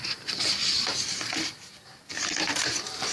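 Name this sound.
packaging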